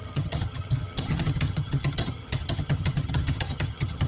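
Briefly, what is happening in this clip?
Typing on a computer keyboard.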